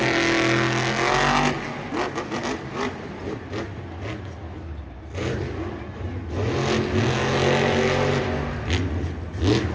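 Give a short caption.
Monster truck's supercharged V8 revving again and again, its pitch sweeping up and down in surges, with quieter spells between them.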